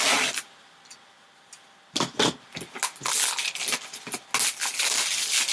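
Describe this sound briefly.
Plastic shrink wrap crinkling and tearing as it is worked off a sealed trading-card box: three short bursts.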